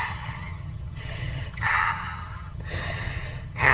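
A person breathing audibly, a few soft exhales through the nose one after another, over a steady low hum.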